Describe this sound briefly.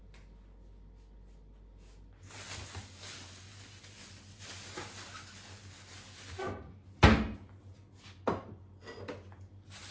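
Dishes and kitchen things being handled.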